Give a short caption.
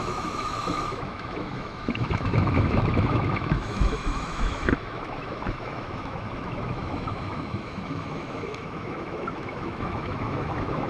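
Scuba regulator breathing heard underwater: a high hiss on each inhale through the demand valve, alternating with a bubbling rumble on each exhale, about four slow breaths in all.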